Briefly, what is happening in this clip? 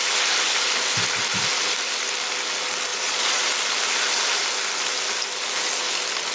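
Butter and lemon juice sizzling in a hot frying pan as a pan sauce cooks: a steady hiss that slowly dies down.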